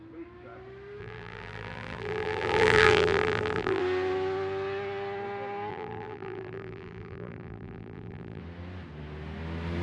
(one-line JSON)
{"title": "Jacksons Ln, Scarborough, UK - Barry Sheene Classic Races 2009 ...", "date": "2009-05-23 14:00:00", "description": "Barry Sheene Classic Races 2009 ... 400 race with 125 ... 250 ... 400 ... one point stereo mic to minidisk ...", "latitude": "54.27", "longitude": "-0.41", "altitude": "144", "timezone": "GMT+1"}